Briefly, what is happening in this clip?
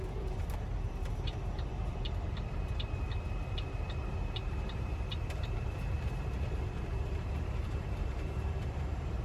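Mack Titan semi truck's diesel engine and road noise at cruising speed, heard from inside the cab as a steady low rumble with a constant hum.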